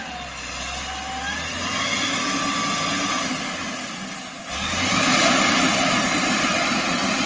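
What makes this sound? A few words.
motor grader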